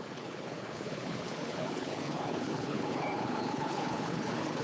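Steady outdoor background hiss. About three seconds in, a faint thin drawn-out call or whistle sits above it.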